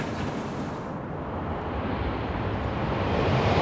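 An approaching Shinkansen bullet train heard as a steady rushing noise that slowly grows louder toward the end.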